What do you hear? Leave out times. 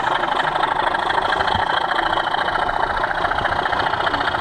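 Model train running along an exhibition layout.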